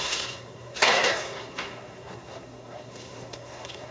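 Stainless steel pot and foil being handled: a brief rustle, then a louder metallic clatter about a second in, followed by a few light knocks.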